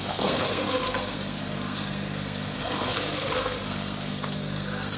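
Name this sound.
flowing water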